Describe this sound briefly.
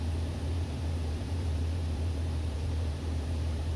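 Heavy farm machinery engine running at a steady speed: a loud, even low drone with a constant hiss over it that does not change.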